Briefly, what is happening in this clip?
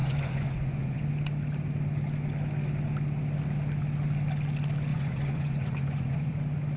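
A steady, unchanging low motor hum, like a boat engine running at a constant speed, over a faint wash of river water at the rocky shore.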